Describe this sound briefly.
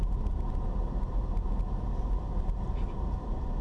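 Car driving along an unpaved dirt road, heard from inside the cabin: a steady low rumble of engine and tyres.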